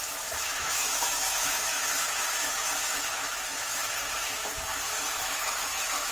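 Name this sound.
frying food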